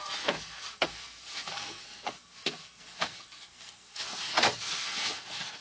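Wooden door and a string of irregular knocks and thuds, the loudest about four and a half seconds in.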